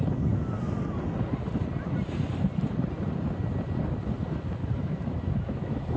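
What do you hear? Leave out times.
Strong wind buffeting the microphone: a loud, steady low rumble that covers almost everything else.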